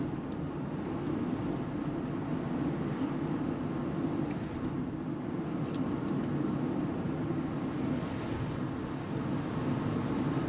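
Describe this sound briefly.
Cabin noise inside a Mercedes EQB 350 4MATIC electric SUV on the move: steady tyre and road rumble with wind noise and no engine sound, slowly growing louder as speed builds.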